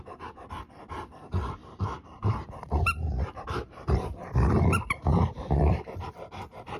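Rottweiler play-growling in short low bursts and panting hard while tugging on a toy, with two brief high squeaks about two and a half and four and a half seconds in.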